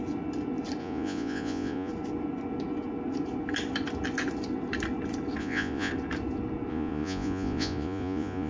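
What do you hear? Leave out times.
Scattered clicks and light knocks of a resin 3D printer's metal build plate being taken off its angle bracket and fitted onto a wash station's bracket.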